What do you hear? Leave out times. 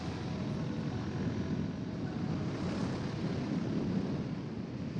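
Wind rushing over the microphone of a Honda CB 350RS motorcycle riding at speed, with the bike's engine droning steadily underneath.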